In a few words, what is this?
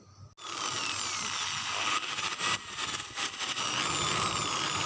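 drill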